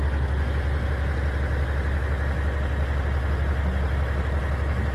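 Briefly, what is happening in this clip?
Caterpillar 3406E inline-six diesel in a 1998 Peterbilt 379EXHD idling steadily, a deep, even low rumble.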